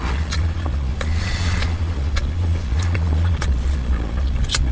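Steady low rumble inside a car cabin, with a few short sharp clicks and taps from eating and handling a plastic takeaway tub.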